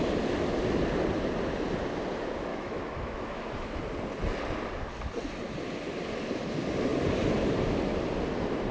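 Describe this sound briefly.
Small waves breaking and washing up a pebble beach.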